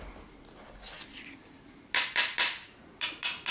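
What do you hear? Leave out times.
Gloved hands handling gimbal accessories in a foam-lined hard plastic case: rubbing, scraping and scattered clicks of parts being lifted and set down.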